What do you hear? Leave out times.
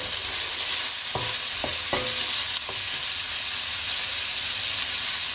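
Rice, onion and carrot sizzling in hot oil in a nonstick wok as a wooden spatula stirs them.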